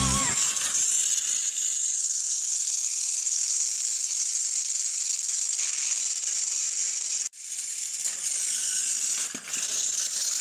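Electric motors and plastic gearboxes of two battery-powered toy trains whirring steadily while the trains push against each other on plastic track, with a faint rattle. The sound cuts out suddenly for a moment about seven and a half seconds in.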